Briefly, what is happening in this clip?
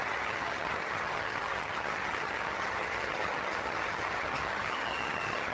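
Audience applauding, a loud steady clapping of many hands.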